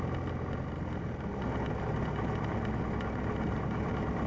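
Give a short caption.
Light single-engine aircraft's piston engine running at low power while the plane taxis, heard from inside the cockpit.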